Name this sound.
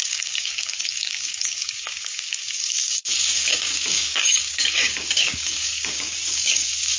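frying onions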